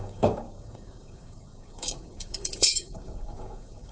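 Metal hose clip and water-pump pliers clinking: a quick run of small sharp clicks about two seconds in, ending in one louder snap as the clip is let go onto the drain hose end.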